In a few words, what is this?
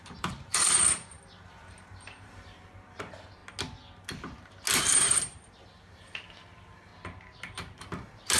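impact wrench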